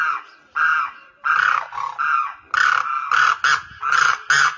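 Demoiselle crane calling: a quick run of about a dozen short, loud pitched calls, roughly two a second, coming faster and sharper in the second half.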